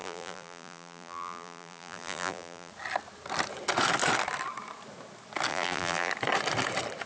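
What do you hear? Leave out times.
Shrink-wrapped cardboard box being handled and turned over in the hands, its plastic wrap crinkling. The crinkling comes in several short bursts.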